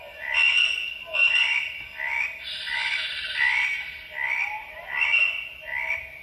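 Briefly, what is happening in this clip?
Recorded tree frog chorus played through the small speaker of an Usborne Zoo Sounds board book, set off by pressing its sound button.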